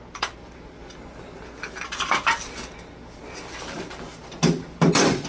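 Hard plastic clicks and clacks as a cassette tape is worked into the damaged cassette deck of a Westinghouse CD/cassette player. A few clicks come about two seconds in, then a knock and one loud sharp clack near the end.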